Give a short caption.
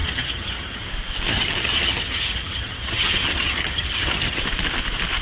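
Aardvark digging for termites.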